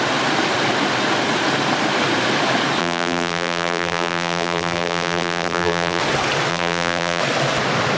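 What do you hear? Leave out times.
Clear shallow stream running over a low mossy rock ledge: a steady sound of flowing water.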